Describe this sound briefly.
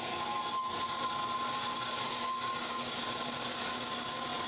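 Industrial metal-cutting bandsaw running through a thick metal block: a steady, loud grinding hiss with an even high whine over it.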